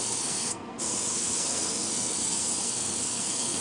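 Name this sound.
airbrush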